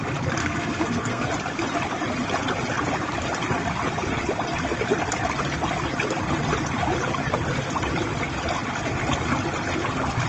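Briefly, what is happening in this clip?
Shallow stream flowing steadily: a soft, even trickling rush of water.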